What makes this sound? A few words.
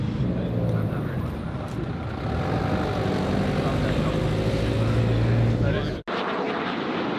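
engine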